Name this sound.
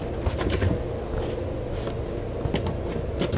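comic book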